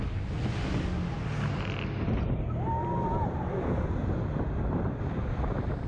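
Speedboat running fast through rough white water: rushing water and spray over a low engine drone, with strong wind buffeting the microphone. A short high rising-and-falling cry sounds about halfway through.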